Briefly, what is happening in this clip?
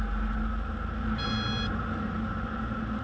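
Cessna 182's piston engine and propeller running steadily, heard inside the cockpit.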